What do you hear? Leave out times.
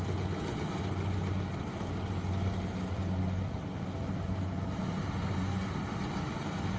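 Kubota DC-70 Plus combine harvester running steadily as it cuts and threshes rice: a constant low diesel engine hum with an even machinery noise over it.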